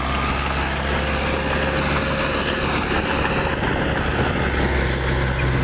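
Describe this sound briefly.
Diesel engine of heavy earthmoving machinery running steadily, its pitch shifting up and down a few times as the load and revs change.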